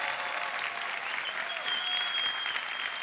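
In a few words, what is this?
applause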